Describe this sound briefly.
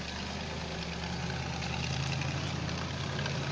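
Big diesel engine of a loaded log truck running under load on a dirt road, a steady low drone.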